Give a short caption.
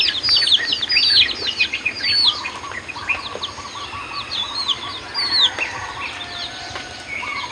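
Native chickens calling.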